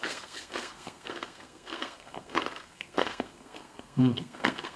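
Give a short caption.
Crunchy wasabi-coated rice crackers being bitten and chewed, in several bursts of crisp crackling crunches.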